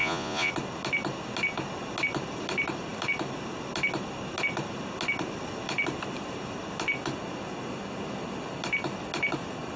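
Button presses on a FrSky Taranis radio transmitter while scrolling through its setup menu: a quick run of short clicks, often in pairs, each with a brief high beep, pausing for about a second and a half near the end.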